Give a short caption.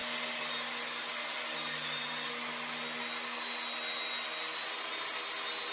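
Compact DeWalt jobsite table saw ripping a full sheet of plywood lengthwise, its motor and blade whining steadily.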